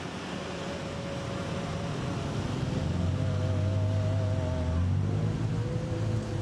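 Boeing 737-500's CFM56-3 turbofan engines running as the airliner rolls along the runway: a wavering whine over a deep rumble, growing louder towards the middle and easing a little near the end.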